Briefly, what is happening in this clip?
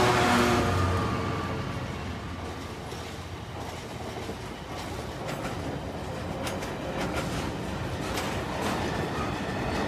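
A GB Railfreight Class 66 diesel locomotive.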